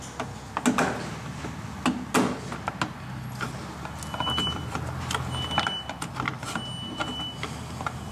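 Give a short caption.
Plastic push-in trim clips being worked loose and popped out from under a Jeep Gladiator's plastic bumper cover, with irregular clicks and knocks of the plastic as the panel is handled, over a steady low hum.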